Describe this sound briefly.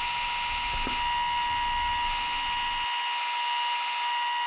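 Wood lathe running with a steady motor whine while a hand-held turning tool cuts a small mahogany chess piece, giving repeated bursts of hissing scraping.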